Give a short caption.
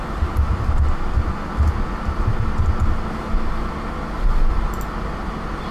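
Typing on a laptop keyboard: scattered keystrokes, heard as faint clicks and soft low thuds, entering a short word.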